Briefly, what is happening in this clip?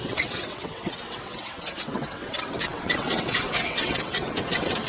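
Irregular small clicks and rattles of a moving bicycle over a faint hiss, picked up by a camera on its handlebars.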